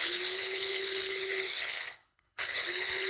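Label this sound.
spice grinder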